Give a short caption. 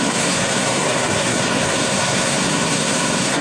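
Wood-Mizer LT15 portable band sawmill cutting through a hardwood log with a new 4-degree band blade: the engine runs steadily at high speed under the blade's hiss.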